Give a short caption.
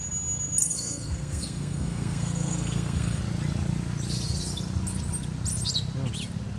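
Birds chirping in short, scattered bursts of high calls.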